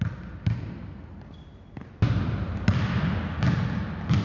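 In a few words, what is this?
basketball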